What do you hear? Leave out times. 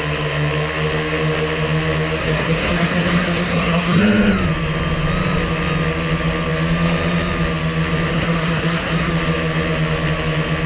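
Quadcopter drone's electric motors and propellers whirring steadily, heard from the drone's own camera.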